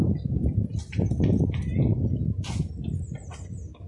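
Outdoor ambience: irregular low rumbling on the microphone, loudest at the start, with faint high chirps of small birds scattered through it.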